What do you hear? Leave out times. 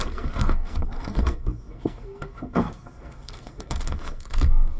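Packaging of a 2019-20 Panini NBA Hoops hobby box being torn open and its plastic-wrapped trading card packs crinkling and knocking together as they are handled.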